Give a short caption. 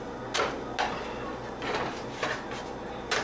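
Scattered clinks and knocks of a spatula and utensils against a nonstick griddle pan.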